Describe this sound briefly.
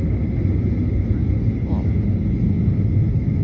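Boeing 737-900ER's CFM56-7B jet engines at idle, heard from inside the cabin as a steady low rumble with a faint high whine.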